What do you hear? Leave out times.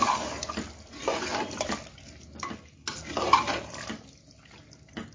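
A steel ladle stirs watery chickpea gravy in an aluminium pressure cooker.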